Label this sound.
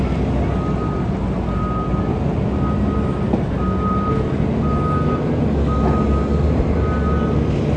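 backup alarm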